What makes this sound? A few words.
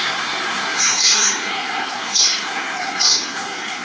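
bird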